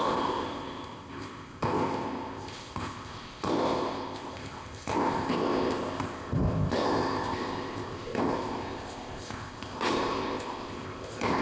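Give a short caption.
Tennis groundstroke rally.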